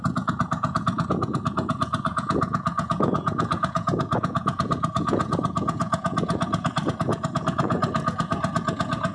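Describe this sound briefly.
Vintage tractor engine running with a steady, rapid thudding beat as the tractor works along the field.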